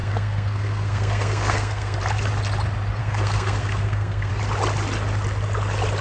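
Excavator's diesel engine running steadily as a low hum, with stream water trickling and gurgling.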